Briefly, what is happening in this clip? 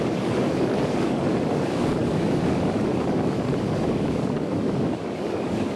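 Sailboat's bow pushing through the sea under way: a steady rush and splash of water, with wind on the microphone.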